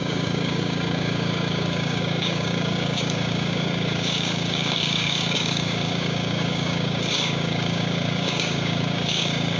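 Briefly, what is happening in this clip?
Gravely 5640 walk-behind tractor's 12 hp Kohler engine running steadily under load, driving a stump grinder cutting wheel into a tree stump.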